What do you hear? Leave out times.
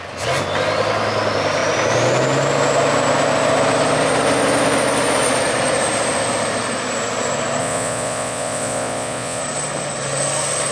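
6x6 trial truck's diesel engine pulling hard under load as it drives through a mud pit.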